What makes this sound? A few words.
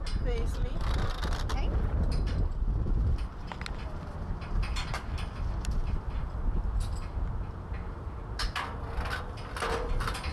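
wind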